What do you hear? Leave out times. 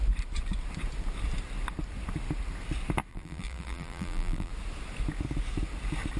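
Wind buffeting the microphone of a body-worn camera, a steady low rumble, with scattered scrapes and knocks as the climber moves against the rock.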